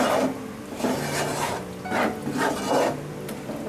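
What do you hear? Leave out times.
A cooking utensil scraping and stirring through thick, reduced rendang in a pot, in about six rasping strokes along the bottom.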